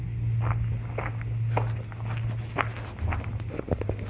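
Footsteps crunching on loose gravel, about two steps a second, over a steady low hum.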